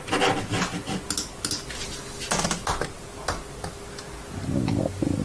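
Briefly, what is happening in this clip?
Typing on a computer keyboard.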